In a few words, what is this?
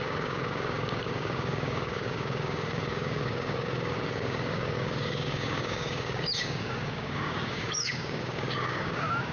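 animal call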